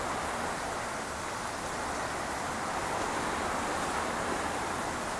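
Very heavy rain pouring down, a loud, steady hiss.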